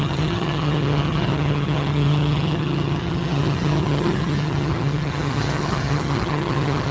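Steady car engine hum and road noise from a vehicle driving along.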